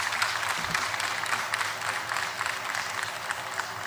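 Audience applauding: a light patter of many hand claps that dies away near the end.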